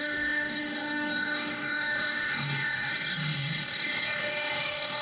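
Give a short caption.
A CNC router spindle runs with a steady whine while its bit carves a wooden cylinder turning on the rotary fourth axis. The cutting noise swells and eases as the cut goes on.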